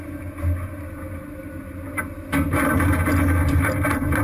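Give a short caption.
Crab-fishing boat's engine running with a steady low hum.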